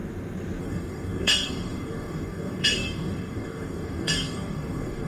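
Memorial bell tolled in slow single strokes, about one every second and a half, four strokes in all, each ringing on briefly, over a low steady rumble.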